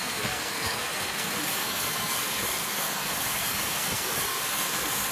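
Manual lathe running while machining a titanium screw blank: a steady, even machine noise with a faint high steady tone.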